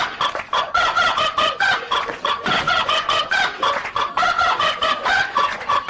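Chicken clucking in a rapid string of short, clipped clucks, several a second.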